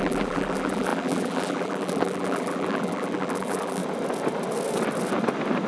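Steady rushing noise of a bicycle riding along a paved path, mostly wind on the microphone, with a low wind rumble that drops away about a second in and comes back near the end.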